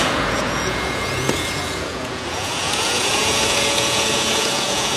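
Radio-controlled scale tracked loader's electric motors and hydraulic pump whining as it digs into a dirt pile and raises a full bucket. The whine rises and falls in pitch as the bucket lifts.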